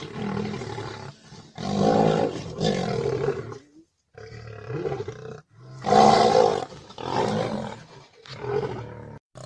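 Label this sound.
lion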